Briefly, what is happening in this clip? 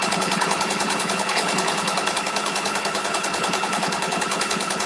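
Domestic sewing machine running steadily for free-motion stitching, the needle going up and down in a fast, even rhythm through layers of organza and fabric, with a steady motor whine.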